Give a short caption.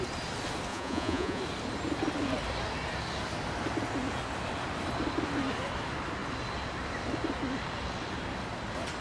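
A flock of pigeons cooing.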